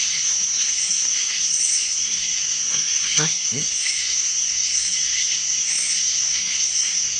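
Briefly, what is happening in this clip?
A steady, high-pitched chorus of night insects calling.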